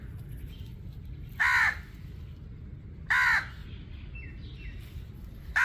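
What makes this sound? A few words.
parakeet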